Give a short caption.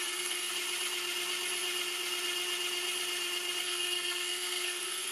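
Bosch PBD 40 bench drill press running at its low speed (about 500 rpm), boring a 15 mm Forstner bit into a 5 cm wooden board: a steady motor and gear whine with a high-pitched tone over the cutting noise.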